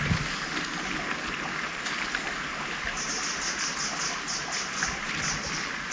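Steady hiss of a forest stream running, with a quick run of short, high chirps, about five a second, starting about three seconds in.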